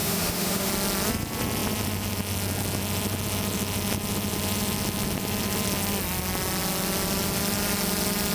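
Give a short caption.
DJI Phantom 2 quadcopter's four electric motors and propellers buzzing steadily, heard through the GoPro mounted on it, with wind noise on the microphone.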